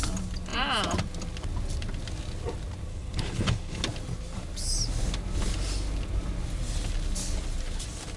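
Steady low road and engine rumble heard from inside a moving car's cabin, with a short drawn-out vocal sound from a person about half a second in.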